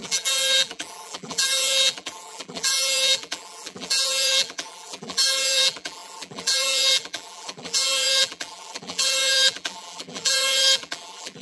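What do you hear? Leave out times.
Epson dot-matrix printer printing a picture in graphics mode.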